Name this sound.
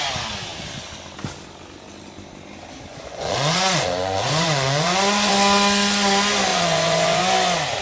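chainsaw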